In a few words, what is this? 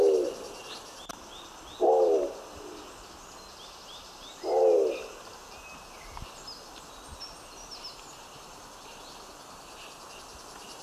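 pigeon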